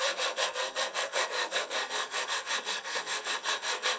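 Steel lapping bar worked rapidly back and forth through a rifle's scope rings with lapping compound, scraping at about five strokes a second. The abrasive is wearing the insides of the rings into alignment with each other.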